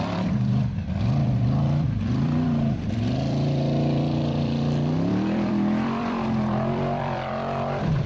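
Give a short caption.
Formula Offroad street-legal Jeep's engine revving hard, its pitch rising and falling again and again as the throttle is worked on a steep gravel climb.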